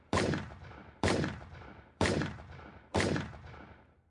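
Four handgun shots fired at a steady pace about a second apart, each trailing off in a short echo.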